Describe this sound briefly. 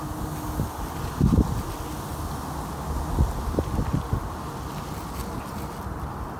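A few scattered light clinks and knocks from cookware and utensils being handled, over a steady low background hum.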